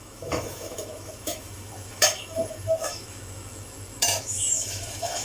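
Metal clinks and knocks of a stainless steel Turkish double teapot being handled on the stove while tea is brewed: a handful of separate taps about a second apart, the longest about four seconds in.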